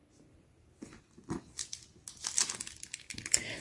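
Rustling and crinkling of bags being handled: scattered light rustles and clicks start about a second in and grow denser and louder over the last two seconds.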